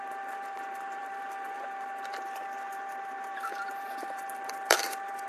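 A steady background hum made of several fixed whining tones, from a running household appliance. One sharp click cuts across it about four and a half seconds in.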